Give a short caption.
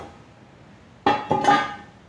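Metal parts of a mower mulch kit clanking together as they are handled.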